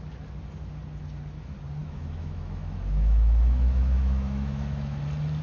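Steady rain-like hiss under low, held droning tones that step in pitch every second or so, with a deep rumble swelling louder about three seconds in.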